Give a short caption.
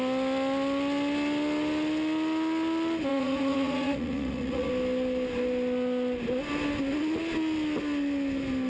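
Legends race car's Yamaha motorcycle engine at racing revs, heard from inside the cockpit: the pitch climbs steadily along the straights and falls away into the corners, with sudden drops in pitch at gear changes.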